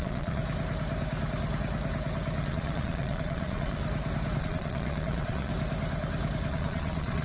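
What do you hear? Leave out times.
Newly built 1955 Harley-Davidson Panhead V-twin, with ported heads and an Andrews camshaft, idling on open pipes during its first heat cycles.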